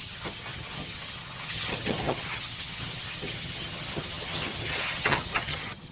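Fabric rustling as a coat is pulled on over the shoulders, a soft hissing swish that fades near the end, with a few faint knocks and a low steady hum underneath.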